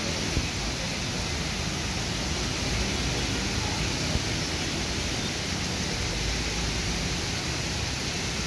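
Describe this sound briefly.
Heavy rain pouring steadily, a loud even hiss, with motorcycles and cars passing on the wet road.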